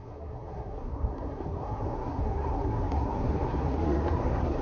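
Jet airliner approaching, its deep engine rumble growing steadily louder, with a steady droning hum.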